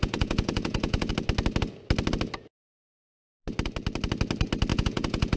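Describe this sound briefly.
A BSA-built Browning Mark II .303 aircraft machine gun firing in five long bursts of rapid fire, with short breaks between them. It is firing old hang-fire ammunition, which slows the gun's rate of fire.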